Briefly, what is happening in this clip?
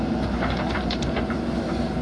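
JCB 3DX backhoe loader's diesel engine running steadily under load while the backhoe digs a trench, with several sharp clanks from the bucket and arm along the way.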